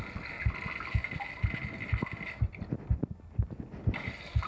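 Water hissing through a toilet's fill line as the tank refills, cutting out for about a second and a half midway. Under it runs a steady series of low thumps, about two a second.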